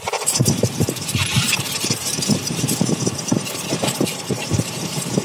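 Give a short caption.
Passenger train running, heard from inside the coach: a steady rumble with irregular knocks and clatter. A hand brushes the phone's microphone early on.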